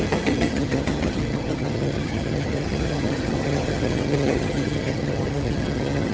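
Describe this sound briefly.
Steel wheels of a long string of freight coal hopper cars rolling past on the rails.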